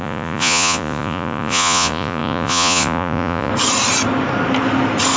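Aerosol can of high-temperature spray paint hissing in six short bursts, about one a second, as paint is sprayed onto the rusted inside walls of a microwave oven cavity.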